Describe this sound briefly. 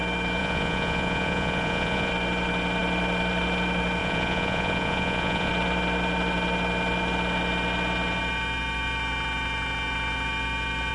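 Steady electrical hum made of several held tones over a faint hiss.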